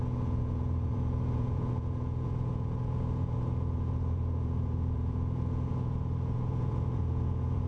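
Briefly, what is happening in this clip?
Piper Dakota's six-cylinder Lycoming engine and propeller running at takeoff power, a steady drone through the takeoff roll and climb-out.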